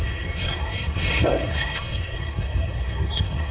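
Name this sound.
parrot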